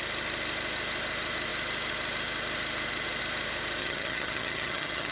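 VW 1.6 TDI (CAYC) four-cylinder common-rail diesel engine idling steadily.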